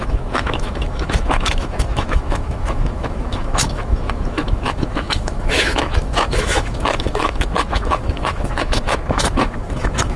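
Close-miked eating: wet chewing and smacking of soft braised meat, with many short sharp clicks and a spoon scraping against a glass bowl as she scoops.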